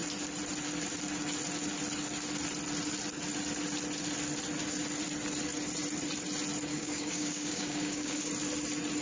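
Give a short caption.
Chicken and spring onion dumplings frying in oil in a nonstick pan: a steady sizzle with fine crackling, over a steady low hum.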